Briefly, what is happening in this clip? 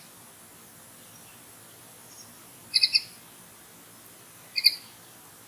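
Woodland songbirds calling.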